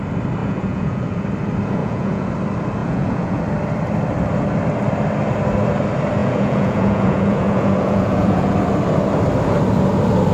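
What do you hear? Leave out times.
A John Deere tractor engine running under load as it pulls a Krone Big Pack 1290 HDP XC large square baler, with the baler's steady mechanical clatter over the engine's drone.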